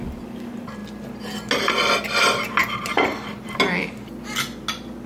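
A fork and ceramic plates clinking and scraping as food is served: a scraping stretch about a second in, then several sharp clinks and taps.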